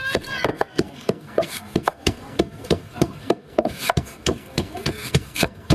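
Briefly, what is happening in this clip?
Kitchen knife slicing fresh ginger on a round wooden chopping board.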